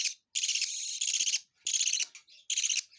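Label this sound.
budgerigar chick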